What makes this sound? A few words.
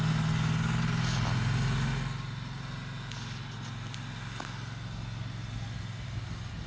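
utility vehicle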